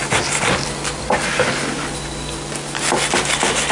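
A kitchen knife cutting through a crisp quesadilla and knocking down onto a wooden board. There is a series of short, sharp knocks and crunches, several in the first second and a half, then another cluster near the end.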